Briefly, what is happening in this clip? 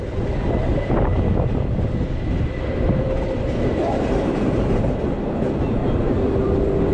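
Bernese Oberland Railway narrow-gauge electric train running: a steady rumble of wheels on rail with a faint constant high whine and a few light clicks.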